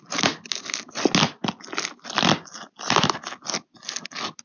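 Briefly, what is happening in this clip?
Pink slime packed with small white beads being squeezed and poked by hand in a plastic tub, giving a run of short, irregular crackles and pops.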